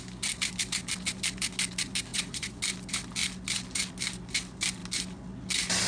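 Hand-twisted salt grinder crunching salt in a rapid run of short grinding strokes, about five a second. Near the end the grinding stops and a kitchen tap starts running water steadily into a plastic zip-lock bag to make the brine.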